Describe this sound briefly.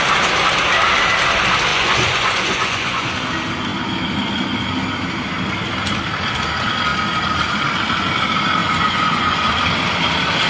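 OO gauge model trains running on the layout's track.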